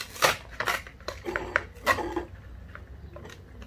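Clear plastic blister packaging of a small die-cast toy car being pried open by hand. A quick run of sharp crackles and clicks of stiff plastic comes in the first two seconds or so, then only faint handling noises.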